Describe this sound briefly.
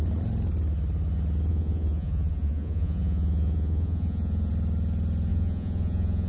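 Harley-Davidson Electra Glide Standard's Milwaukee-Eight 107 V-twin idling loudly through Vance & Hines Torquer 450 slip-on mufflers.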